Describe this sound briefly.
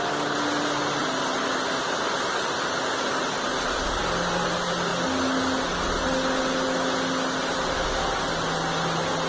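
Steady heavy rain falling on tree foliage: a continuous, even hiss.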